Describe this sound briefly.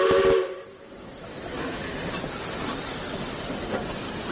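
South Australian Railways 620-class steam locomotive No. 621 moving slowly, hissing steam from its open cylinder drain cocks.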